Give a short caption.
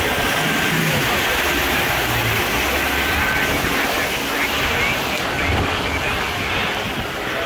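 Motorboats running past at speed, including a Coast Guard response boat and a jet ski, with their wakes washing and wind buffeting the microphone as a steady noisy rush.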